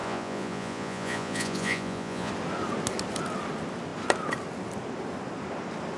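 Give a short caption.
Knife scoring a whole raw chicken on a wooden chopping board: soft cutting and scraping with a few sharp clicks of the blade, over a steady background hiss.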